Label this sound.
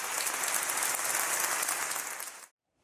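applause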